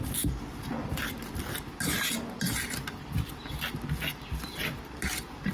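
A metal fork mashing boiled potato on an enamel plate: irregular soft scrapes and sharper clinks as the tines hit the plate.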